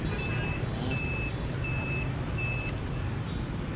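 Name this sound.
turn signal beeper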